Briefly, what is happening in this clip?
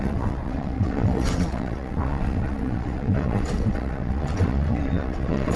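Isumi Railway type 350 diesel railcar running, heard from inside: a steady engine hum with the clack of wheels over rail joints.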